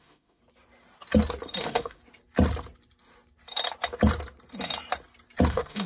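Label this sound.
chainsaw pull starter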